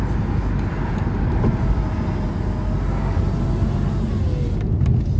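Steady road and engine noise inside a moving car's cabin: a low rumble of tyres on tarmac with the engine running.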